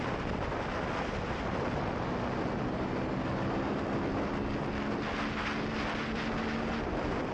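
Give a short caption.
Wind rushing over the microphone of a motorcycle at speed, swelling in gusts.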